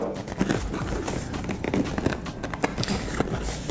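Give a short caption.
Cardboard packaging being handled: the lid of a riflescope box lifted off and a smaller cardboard inner box picked up, with scraping, rustling and irregular knocks and clicks.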